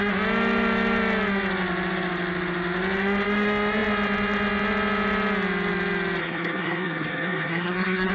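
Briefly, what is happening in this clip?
Small rechargeable electric motor and propeller of a Yellow Bee RC trainer airplane, heard close up from the onboard camera, running with a steady high hum. The pitch rises and dips a little a few times.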